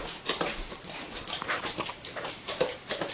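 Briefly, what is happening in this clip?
A dog, its muzzle coated in flour, making a quick run of short clicking noises with its mouth and nose.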